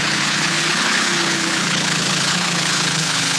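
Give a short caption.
Modified pulling tractor's engine running loud and steady on the track, a dense rushing exhaust noise over a low engine drone whose pitch drifts only slightly.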